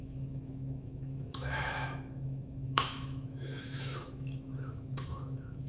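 A man breathing hard through an open mouth and bared teeth to cool a tongue burning from very spicy noodles, a few sharp breaths with a mouth click about two and a half seconds in, over a steady low hum.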